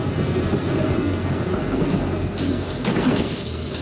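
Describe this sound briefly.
Wind buffeting the microphone and tyre hiss on wet tarmac while riding an electric bike.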